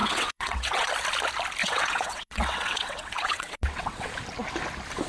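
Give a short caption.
Water splashing and sloshing as hands wade through and wash catfish in shallow river water, over a steady trickle of the stream.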